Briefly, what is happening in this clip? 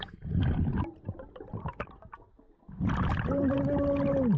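Scuba diver breathing underwater through a regulator.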